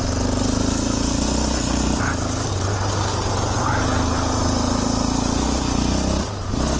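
Yamaha Raptor 700R sport quad's single-cylinder four-stroke engine running under throttle. It lifts off briefly about six and a half seconds in, then pulls again.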